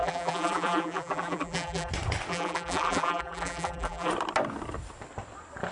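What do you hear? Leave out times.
Paintball markers firing in irregular sharp pops, over distant shouting voices.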